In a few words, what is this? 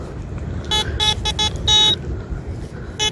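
metal detector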